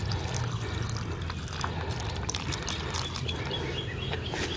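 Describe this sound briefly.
Muriatic acid pouring from a plastic gallon jug and splashing into a shallow plastic tub of metal scraps. It fizzes and crackles faintly as it hits the metal. A bird chirps in the background.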